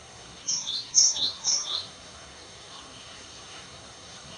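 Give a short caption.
Cinereous tit (glatik batu) singing.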